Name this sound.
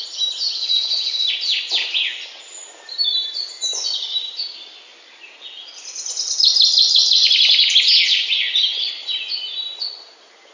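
bird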